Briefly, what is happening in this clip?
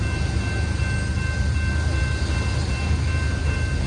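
Coal hopper cars of a Union Pacific coal train rolling steadily past: a loud, continuous low rumble of wheels on rail. A few steady high-pitched ringing tones run over it.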